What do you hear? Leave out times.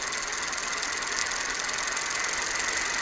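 Shimano Nexus 7 (SG-7C18) planetary hub gear spinning in a chain-driven bicycle wheel: a steady ringing whir, brighter because its grease was replaced with oil, with the ticking of a ratchet over it. It grows steadily louder as the wheel spins faster.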